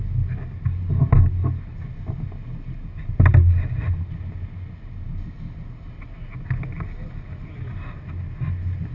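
Regal powerboat underway in choppy water: a steady low rumble, with the hull slapping the waves in two heavy thumps, about a second in and again about two seconds later, the second the louder.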